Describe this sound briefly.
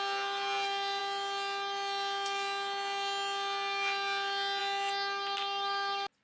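Electric woodworking power tool running at a constant speed: a steady high-pitched whine with a few light clicks.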